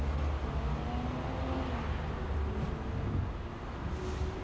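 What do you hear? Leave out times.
City street traffic: a steady low rumble of vehicle engines.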